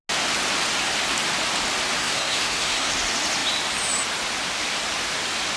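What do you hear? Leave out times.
Steady, even hiss of outdoor noise, like light rain or running water.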